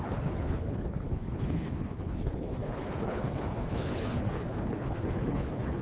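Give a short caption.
Steady rushing wind buffeting the microphone of a skydiver's camera during a descent under an open parachute canopy.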